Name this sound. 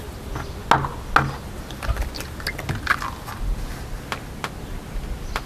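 egg cracking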